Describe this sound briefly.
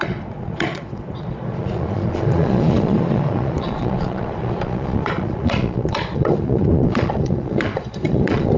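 Hammer blows driving wooden wedges into an ash log to split it along the grain: sharp wooden knocks in bursts of several strikes with pauses between.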